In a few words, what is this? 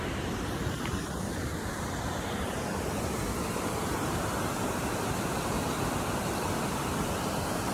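waterfall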